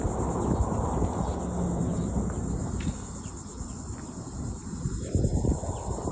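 A chorus of insects, crickets or katydids, making a steady, high-pitched pulsing trill, over a low rumble.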